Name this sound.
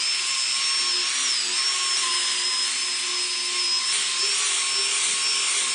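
power tool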